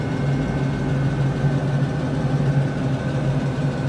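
Steady mechanical hum of a running motor, even and unchanging, with a low hum and a thin higher tone.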